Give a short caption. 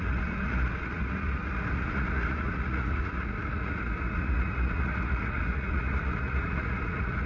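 Snowmobile engine running steadily at trail speed.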